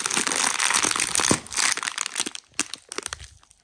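Plastic Cadbury chocolate pouch crinkling loudly as it is squeezed under a hand, with one sharp pop about one and a half seconds in as it bursts, then a few scattered crackles as the bag is handled.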